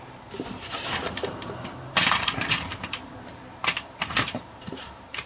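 Wooden thread spools and small kit parts being set down and shuffled in a clear plastic compartment box: a string of light clicks and knocks, the loudest cluster about two seconds in.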